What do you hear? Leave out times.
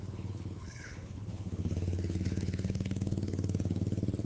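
Small motorcycles running along the road.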